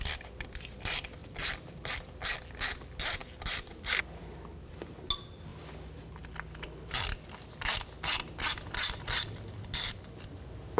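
Hand ratchet with a T20 Torx socket clicking as it backs out two screws on top of the engine: two runs of evenly spaced ratchet clicks, about two a second, with a pause between them.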